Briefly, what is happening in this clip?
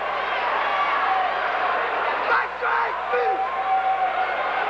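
Arena crowd at a wrestling bout: many voices shouting and calling out at once, with scattered thumps from the wrestlers on the mat.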